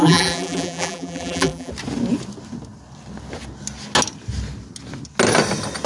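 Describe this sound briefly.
Scattered clicks and knocks of hands and tools working among the hoses and wiring of a car's engine bay.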